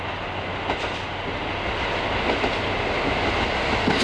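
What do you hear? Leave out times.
Diesel-hauled freight train, the Sekihoku Line onion train, approaching.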